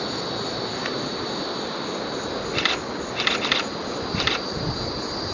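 Steady insect chorus: a continuous high trill with a fast pulsing above it. A few brief ticks come about halfway through.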